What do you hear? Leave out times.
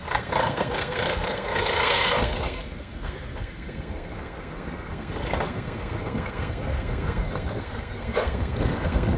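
City street traffic: a steady low rumble of passing vehicles.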